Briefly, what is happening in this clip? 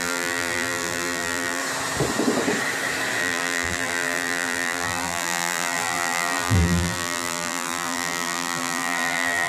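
Hair dryer running steadily: an even rush of air with a high whine.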